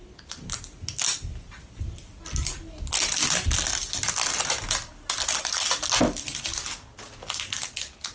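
Wrapping crinkling and tearing as a layer is peeled off a toy surprise ball by hand: a few light rustles and clicks at first, then steady crinkling from about two and a half seconds in until near the end.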